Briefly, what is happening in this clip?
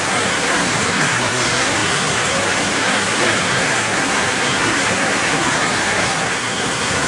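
Loud, steady industrial din of a steel melt shop around an electric arc furnace: a dense, even roar with a low hum under it.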